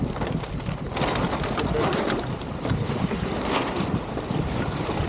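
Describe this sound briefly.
Steady wind rumbling on the microphone aboard an Express 27 sailboat under way, with a few brief ticks and knocks now and then.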